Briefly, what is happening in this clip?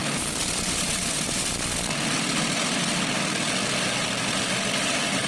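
Modified pulling tractor's multiple engines idling steadily at the starting line.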